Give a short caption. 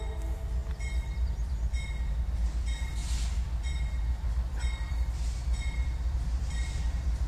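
Air horn of a CSX CW44AC (GE AC4400CW) diesel locomotive sounding the grade-crossing signal as the train nears the road.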